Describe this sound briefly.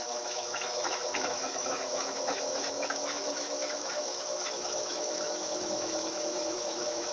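Electrolux LTE 12 top-loading washing machine running with a load of microfibre blankets: a steady motor hum with water sloshing in the tub.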